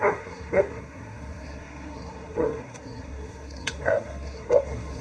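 A dog barking in short, separate yips, two loud ones close together and then several smaller ones. There are a couple of sharp clicks in the second half.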